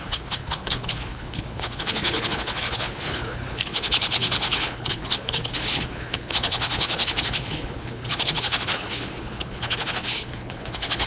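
Small foam sponge rubbed in quick scratchy strokes over crumpled cardstock, inking it, in several bouts a second or two long with short pauses between.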